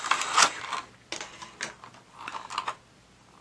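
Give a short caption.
Plastic-and-cardboard packaging being handled: a clear plastic blister tray holding a cube spinner is slid out of its cardboard box.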